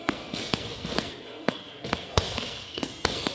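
Bare feet landing in a quick, even rhythm on rubber gym mats during cardio hopping, a sharp slap about twice a second.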